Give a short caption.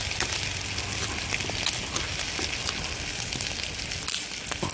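A knife shaving a green stick gives a few faint scrapes and ticks, with one sharper click.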